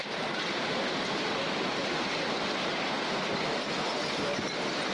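Hurricane-force wind blowing loud and steady, a dense unbroken rush with driving rain.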